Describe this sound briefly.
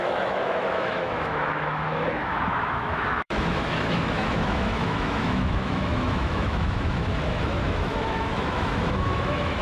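Car driving.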